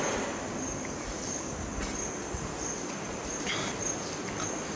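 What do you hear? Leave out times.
Insects chirping.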